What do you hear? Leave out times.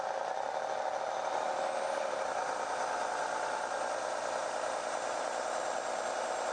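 MCI D4500 coach's Detroit Diesel Series 60 engine and Allison B500R transmission running steadily, heard from inside the bus.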